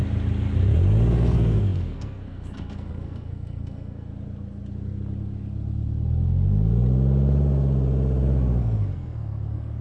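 Subaru Outback's flat-four boxer engine revving up and easing off twice as the car pulls away through loose sand. The first surge comes about half a second in and is short; the second, longer one comes from about six and a half seconds in.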